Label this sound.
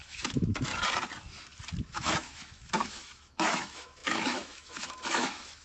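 trowel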